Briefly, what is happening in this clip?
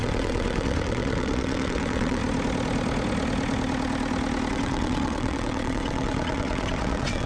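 1959 Ferguson FE35's 2.3-litre four-cylinder diesel engine idling steadily.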